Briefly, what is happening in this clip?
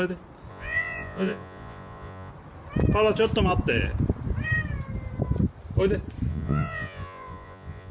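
Kitten meowing over and over: about a dozen short, high calls that each fall in pitch, some in quick pairs.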